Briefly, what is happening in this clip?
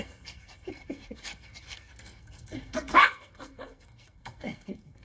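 Schipperke dogs panting with excitement.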